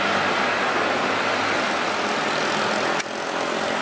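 KRL Commuter Line electric train running on the line, a steady rumbling noise with a faint hum. The sound drops out briefly about three seconds in and comes straight back.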